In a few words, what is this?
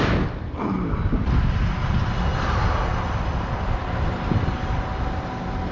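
shotgun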